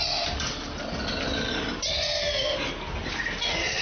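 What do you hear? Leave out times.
Two koalas fighting, with harsh animal calls.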